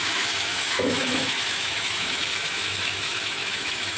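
Onions and ginger-garlic paste sizzling in hot oil in an aluminium kadai, with a metal spatula scraping against the pan once about a second in.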